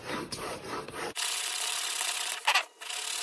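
Steel broadhead rubbed in quick back-and-forth strokes across 2000-grit sandpaper, a rhythmic scraping as the edge is polished with strokes pulled away from the edge. The strokes stop about a third of the way in, leaving a lighter hiss and one short, louder scrape.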